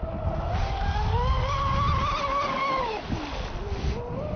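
Radio-controlled model speedboat's motor whining as the boat races across the water. Its pitch rises from about a second in and falls away shortly after three seconds.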